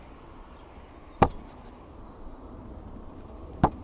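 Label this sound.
taps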